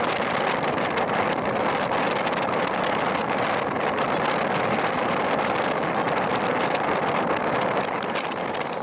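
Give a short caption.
Steady road and wind noise of a car driving at speed, an even rushing with no breaks.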